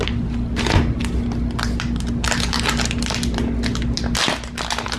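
A foil Pokémon TCG booster-pack wrapper crinkling and crackling as it is handled, with a sharp crackle about a second in and the loudest one about four and a half seconds in.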